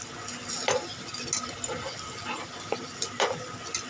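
Metal spatula clicking and scraping against a nonstick frying pan as coated potato slices are turned one by one in shallow oil, over a faint sizzle. About six sharp clicks, the loudest about three seconds in.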